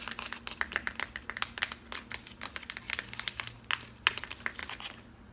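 Long acrylic fingernails tapping and scratching on the spines of a stack of hardcover books: rapid, irregular clicks with a short lull near the end.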